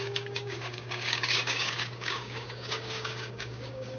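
Scissors cutting through thin aluminum foil in a run of short, irregular snips, the foil crinkling as it is turned in the hand, over a steady low hum.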